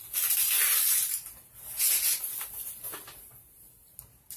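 Watercolor pencil scribbling on paper: a long scratchy stretch of coloring, then a shorter one about two seconds in.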